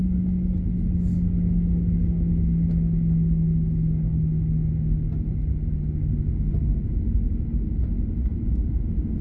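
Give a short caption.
Steady rumble of a Boeing 737-800 airliner's CFM56 jet engines and cabin.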